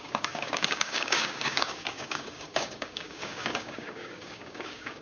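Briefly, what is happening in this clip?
Brown kraft paper masking, held on with painter's tape, being pulled off a book and crumpled.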